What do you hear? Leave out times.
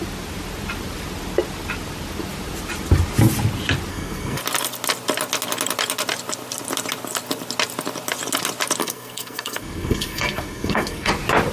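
Close-up kitchen handling sounds.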